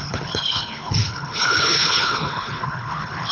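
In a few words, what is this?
gold pan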